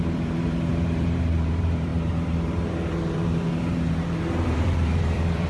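Engine and propeller of a two-seat light aircraft droning steadily in flight, heard from inside the cabin.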